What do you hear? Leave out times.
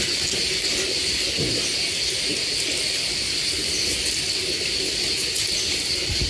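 A steady high-pitched insect drone goes on throughout, over a faint hiss. A few soft clicks and rustles come from a knife cutting mushroom stems in the dry leaf litter.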